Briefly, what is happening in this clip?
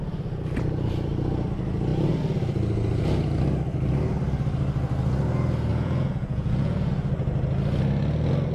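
Motorcycle engine running at low revs as the bike moves off and rolls slowly over paving, steady throughout with small rises and falls in pitch.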